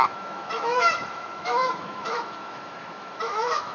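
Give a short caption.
Canada geese honking in a squabble.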